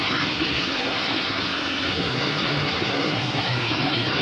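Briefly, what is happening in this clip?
Steady background noise, an even hum and hiss.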